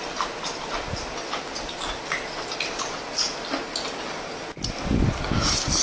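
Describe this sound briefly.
Close-up eating sounds of cooked prawns: small clicks and crackles of shell and wet sucking as meat is drawn out of legs and shell pieces.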